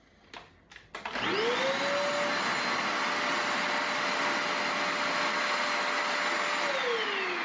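Multilaser HO03 1000 W 2-in-1 stick vacuum cleaner starting after a few clicks: the motor spins up with a rising whine, runs steadily with a rush of air and a high whine for about five seconds, then is switched off and winds down with a falling whine.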